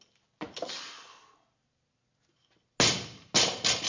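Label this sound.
barbell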